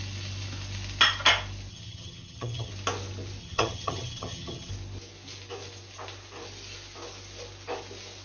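Shallots, coconut pieces and freshly added curry leaves sizzling in hot oil in a pan, stirred with a spoon that clicks and scrapes against the pan a dozen or so times.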